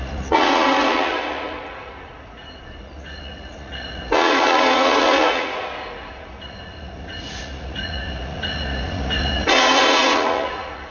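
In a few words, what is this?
train horn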